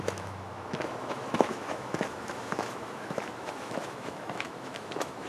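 Footsteps on a dry dirt trail strewn with leaves and twigs, an irregular run of light crunches starting about half a second in.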